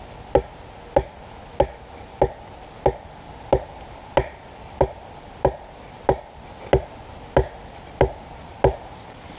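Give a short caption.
Wooden pole (a walking stick) being hammered upright into the forest floor: about seventeen sharp wooden knocks, two.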